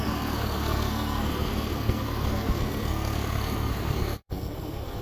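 Steady low rumble of a tractor engine running, under a dense hiss of rain and wind. The sound drops out abruptly for an instant about four and a half seconds in, then carries on slightly quieter.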